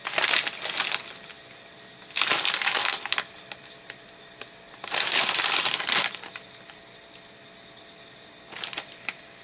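Plastic snack bag crinkling as hands handle and turn it over, in three long bursts and a brief one near the end.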